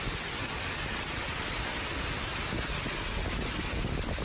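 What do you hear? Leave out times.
Heavy downburst thunderstorm rain pouring steadily, with strong wind gusts.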